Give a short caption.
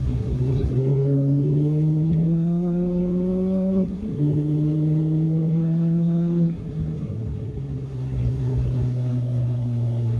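Mini Cooper R56 John Cooper Works turbocharged 1.6-litre four-cylinder engine heard from inside the cabin while lapping a track. The engine note climbs as it pulls through the gears and drops sharply at each upshift, several times over.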